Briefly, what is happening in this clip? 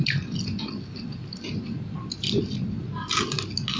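A person chewing fried fish close to the microphone.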